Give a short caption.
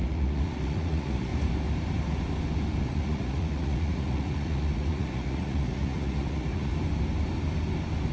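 Volvo FH 500 truck heard from inside the cab at steady motorway cruising speed: a constant low diesel engine drone mixed with tyre and road rumble. It holds steady with no gear changes or revving.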